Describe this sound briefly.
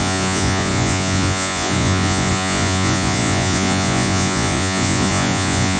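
A small waterfall pouring over a rock ledge into a shallow pool: a steady, full rushing splash with a deep low rumble underneath, dipping briefly in level a few times.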